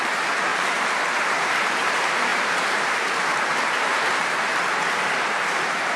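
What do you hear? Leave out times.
Audience applause.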